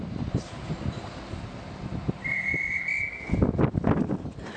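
A railway whistle sounds once, a high steady tone about a second long, a little after two seconds in, over low rumbling noise. Just after it come a few heavier knocks and rumbles.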